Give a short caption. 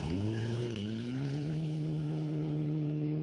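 Rally car engine on a gravel stage, revs dropping and climbing several times through the corner.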